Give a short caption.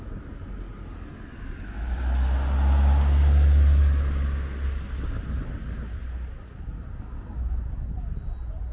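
A motor vehicle passing close by.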